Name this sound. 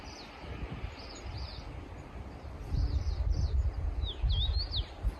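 songbird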